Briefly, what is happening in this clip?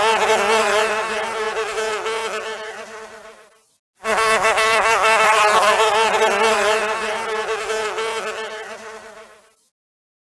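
A flying insect's wings buzzing, a wavering hum.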